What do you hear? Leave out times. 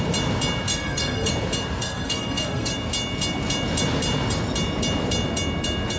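Autorack freight cars rolling past at speed: a steady rumble and clatter of steel wheels on rail that swells and ebbs as each car goes by, with a steady high ringing over it.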